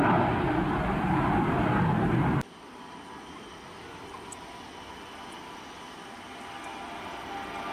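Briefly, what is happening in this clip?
McDonnell Douglas MD-83's rear-mounted Pratt & Whitney JT8D turbofans running at takeoff power as it climbs out, a loud steady jet engine noise.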